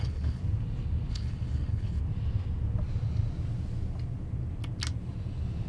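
Steady low rumble of the sleeper train running, heard inside the sleeping cabin, with a few faint sharp clicks, two close together about four and a half seconds in.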